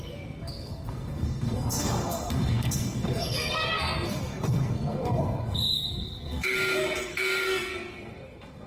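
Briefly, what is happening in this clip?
A basketball bouncing on a gym's wooden floor, with scattered thuds and the voices of players and spectators echoing in the hall.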